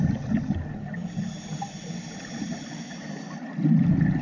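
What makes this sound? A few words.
scuba regulator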